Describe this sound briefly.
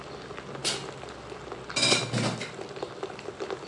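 Peeled shrimp frying in hot oil with garlic in a pan: steady sizzling and bubbling with scattered small pops.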